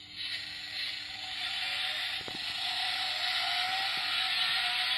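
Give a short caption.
A die-cast Mustang GT toy car's built-in sound module, set off by a click as its bonnet is shut, plays a tinny recorded engine sound through its small speaker.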